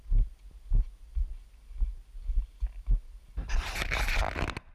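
Uneven dull thumps about twice a second, footfalls jolting a GoPro as someone runs, then about a second of loud rushing noise near the end that cuts off suddenly.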